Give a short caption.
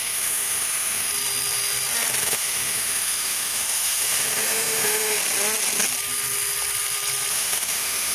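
Battery-powered mini chainsaw running with a steady whine in a series of bursts as it cuts through thin shrub stems, its chain left untightened.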